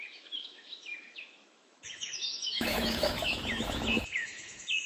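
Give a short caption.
Small birds chirping and trilling throughout.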